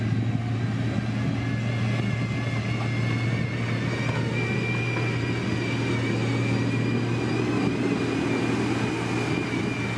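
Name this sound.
motor grader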